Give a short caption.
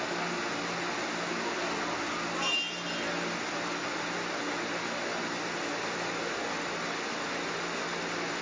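Steady mechanical hum of a powered-up Haas TM-2 CNC toolroom mill, with a few light clicks.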